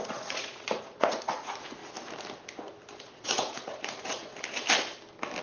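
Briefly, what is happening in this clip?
Gift wrapping paper being handled and unwrapped, rustling in irregular bursts.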